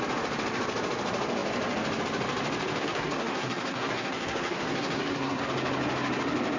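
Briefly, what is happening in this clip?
Peppercorn A1 Pacific steam locomotive 60163 Tornado passing at speed, its three-cylinder exhaust beating rapidly and evenly.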